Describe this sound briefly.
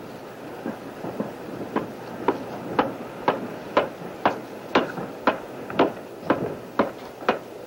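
Hand adze hewing driftwood.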